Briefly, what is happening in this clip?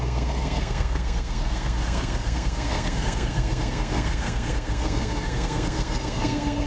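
Passenger train passing close at speed.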